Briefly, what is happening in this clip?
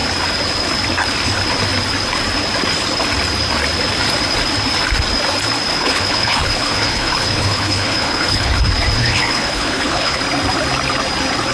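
Steady outdoor background noise like a trickling stream, with a continuous high-pitched whine over it. A few brief knocks.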